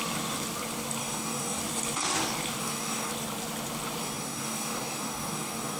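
A low steady hum over a faint hiss, broken once by a short sharp knock about two seconds in.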